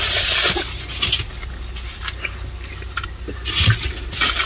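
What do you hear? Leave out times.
Rustling and crinkling of a paper napkin and the food box as they are handled.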